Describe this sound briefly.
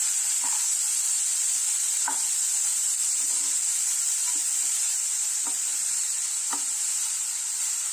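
Snake gourd, dried shrimp and coconut stir-fry sizzling steadily in a non-stick frying pan while a wooden spatula stirs and turns it, with scattered light knocks of the spatula against the pan.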